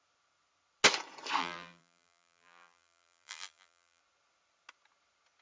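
Single shot from a Marlin 336 lever-action rifle firing a Hornady LeverEvolution .30-30 round, loud and ringing on for about a second. A few sharp metallic clicks follow a couple of seconds later as the lever is worked to eject the case and chamber the next round.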